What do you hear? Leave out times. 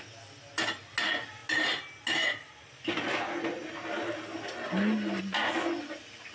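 Metal pots, dishes and cutlery being handled, with several sharp clanks.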